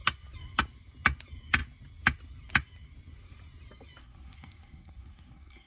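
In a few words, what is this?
knocks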